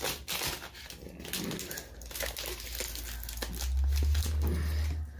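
Crinkling and crackling of shipping tape and mailer packaging being pulled and worked open by hand, a package wrapped in a lot of tape. A low rumble from handling rises about three and a half seconds in and lasts over a second.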